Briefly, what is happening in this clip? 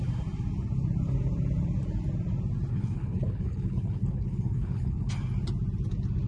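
Infiniti G37 sedan's V6 engine and exhaust running as the car drives off at low speed, heard from inside the cabin.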